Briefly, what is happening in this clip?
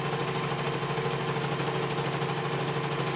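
Electric domestic sewing machine stitching a seam through bandana fabric.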